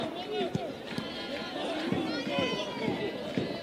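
Several overlapping voices calling and shouting across an open football pitch: players and spectators at a live match, no single voice clear.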